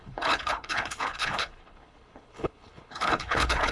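Rabbit hide rubbed back and forth over a taut wire cable, a scratchy rubbing in two bouts: one lasting about a second and a half, then a second starting about three seconds in. The hide is being worked over the cable to break its stuck fibers apart and soften it.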